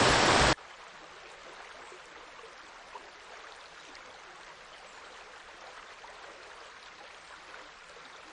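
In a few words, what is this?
river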